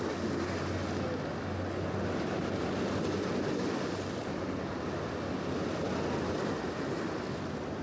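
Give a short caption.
River water washing and splashing against a rocky bank, a steady rushing noise, with wind on the microphone.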